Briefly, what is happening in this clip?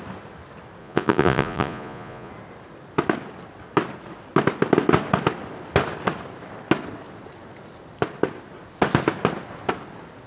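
Fireworks display.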